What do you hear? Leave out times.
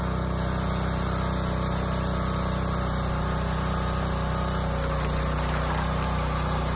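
Small gasoline engine of a hydraulic log splitter running steadily while the ram is worked to split logs.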